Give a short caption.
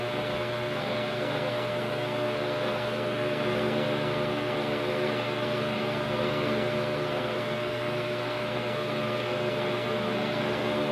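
Steady hum with several held tones over an even hiss, unchanging throughout; no clicks or snips stand out.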